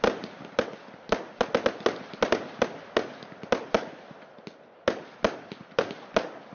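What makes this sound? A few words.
fireworks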